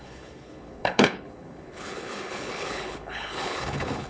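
A sharp clack about a second in, then a studio monitor's cabinet scraping and rubbing across a workbench for about two seconds as it is turned around to face front.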